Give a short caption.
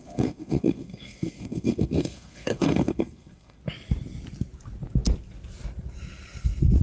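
A serrated kitchen knife cutting around a plum and knocking on a plastic tray: a few sharp clicks and taps, with faint handling noise between.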